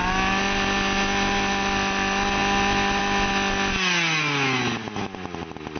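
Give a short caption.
Small two-stroke brush cutter engine idling.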